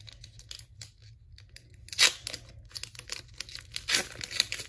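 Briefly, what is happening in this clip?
Foil wrapper of a Pokémon Rebel Clash booster pack being torn open and crinkled by hand.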